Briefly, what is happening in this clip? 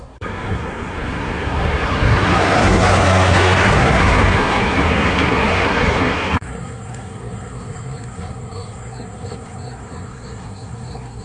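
A car passes close by on the road.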